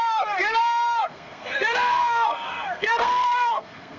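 A man screaming in four long, high-pitched yells, each held for under a second, with a steady rushing noise in the short gaps between them.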